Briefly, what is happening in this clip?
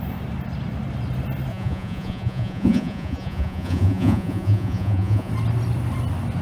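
Road vehicles, a pickup truck among them, driving over a railroad grade crossing, with a steady low engine drone and a few dull thumps as tyres go over the rails.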